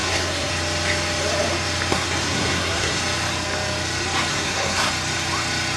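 Steady low machine hum, with puppies giving a few faint whines and a sharp knock just after the start.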